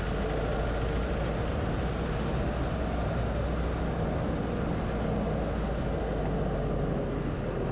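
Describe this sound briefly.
A car driving along a road: a steady low engine and road rumble, with the engine note drifting up and down as it changes speed.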